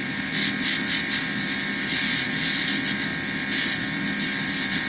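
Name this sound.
machine noise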